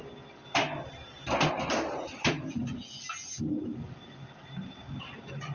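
Hammer blows on empty steel oil drums: sharp metallic strikes about a second apart, with a quick cluster of three a little under one and a half seconds in, followed by a short hiss.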